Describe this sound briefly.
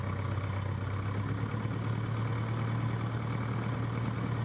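Single-engine light aircraft's piston engine and propeller running at low power while taxiing, heard from inside the cabin as a steady drone with small shifts in engine speed.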